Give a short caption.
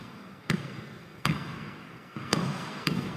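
A basketball being dribbled and bounced on a hardwood gym floor, a steady run of irregular thuds that ring out in the big hall. Several brief high squeaks of basketball shoes on the wood break in.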